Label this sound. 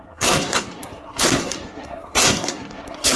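rifle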